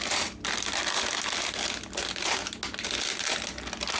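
Clear plastic bags full of small building bricks crinkling and rustling as hands pick them up and move them about, in irregular crackles with the bricks shifting inside.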